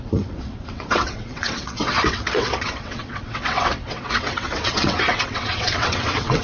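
Cross-stitch chart packets in clear plastic sleeves being shuffled and flipped through in a cardboard box: faint plastic crinkling with scattered light taps and clicks.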